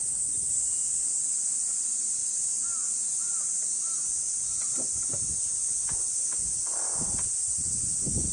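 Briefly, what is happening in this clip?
Steady high-pitched buzzing of cicadas in summer woodland, with irregular bouts of low rumbling noise on the microphone.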